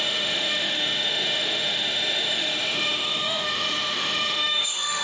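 Table saw motor and blade spinning freely, not yet cutting: a steady hum with several high whining tones.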